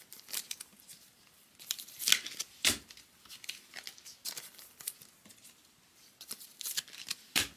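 Trading-card pack wrappers crinkling and tearing open as packs of baseball cards are opened and the cards handled, in scattered crackles; the sharpest come about two and three seconds in and again near the end.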